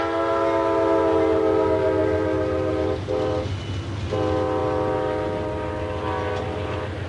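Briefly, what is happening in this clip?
Diesel locomotive air horn sounding the grade-crossing pattern over the steady low rumble of the train: long, long, short.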